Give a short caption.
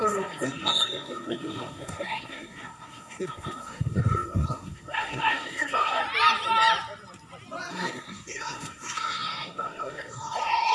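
Indistinct shouts and chatter from children and people on the sideline at a youth football game.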